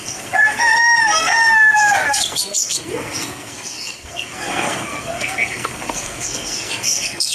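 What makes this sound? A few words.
bird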